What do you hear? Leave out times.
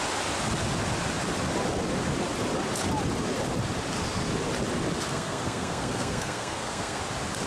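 Floodwater rushing: fast, churning storm water from a stream over its banks, pouring across a street in a steady rush.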